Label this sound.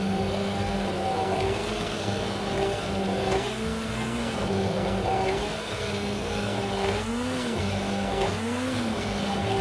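immersion blender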